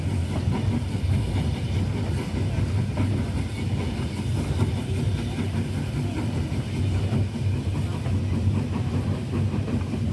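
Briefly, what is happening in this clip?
Small steam tank engine working a passenger train, steam exhaust hissing and chuffing over the rumble and clatter of the carriage wheels on the rails.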